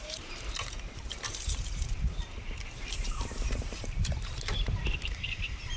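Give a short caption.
Clicks and knocks of fish and fishing tackle being handled in a small inflatable boat.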